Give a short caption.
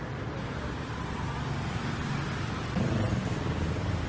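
Road traffic on a city street.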